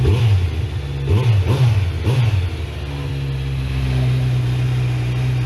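Kawasaki Z1000's inline-four engine idling, revved four times in quick succession between about a half and two and a half seconds in, each rev rising and dropping straight back, then settling to a steady idle.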